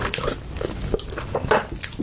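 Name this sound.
chewing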